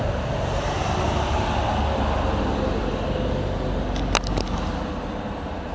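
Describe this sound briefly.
Road traffic going by.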